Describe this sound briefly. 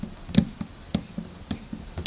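Metal worm-drive hose clamp on a dishwasher hose being tightened with a long-shafted driver.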